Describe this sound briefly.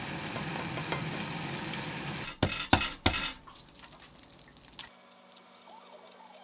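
A wooden spoon stirring chopped cucumber and onion with ketchup in a small glass cup, with scattered sharp clinks of the spoon against the glass.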